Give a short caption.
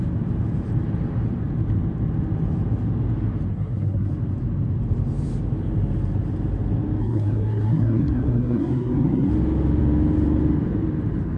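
Engine and road noise of a Volkswagen car heard from inside the cabin as it pulls away from a standstill and drives on. The engine note rises as it accelerates, and rises again later in the drive.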